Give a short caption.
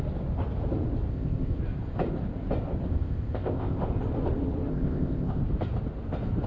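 Railway carriage running along the track: a steady rumble with the clickety-clack of wheels knocking over rail joints.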